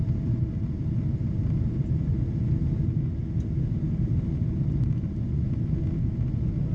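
Steady low roar of an airliner in flight, jet engines and airflow heard from inside the passenger cabin.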